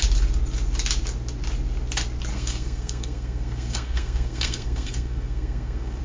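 Thick clear plastic card holders clicking and tapping against each other as they are handled, in irregular small clicks that come thickest near the start and again around the middle, over a low steady hum.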